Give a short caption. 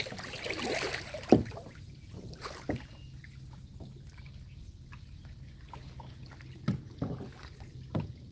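Kayak paddling: double-bladed paddles dipping and splashing irregularly, with water sloshing and the odd knock.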